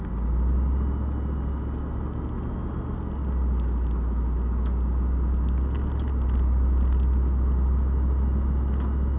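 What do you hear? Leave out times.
Car's own engine and road noise heard from inside the cabin: a low steady hum while stopped.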